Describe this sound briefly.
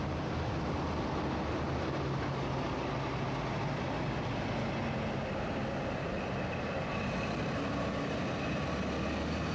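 A vintage PCC streetcar running along street track amid city traffic.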